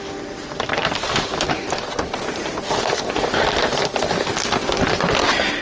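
Paper rustling and crinkling in irregular bursts as old photos and papers are handled, growing busier from about a second in.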